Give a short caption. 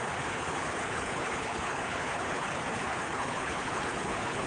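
Steady roar of an airliner cabin in flight, the engine and airflow noise heard in the galley.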